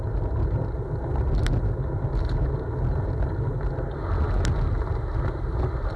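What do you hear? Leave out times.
Steady rumble of wind buffeting the microphone and tyres rolling on a gravel path as a Focus Mares cyclocross bike is ridden along, with scattered sharp clicks.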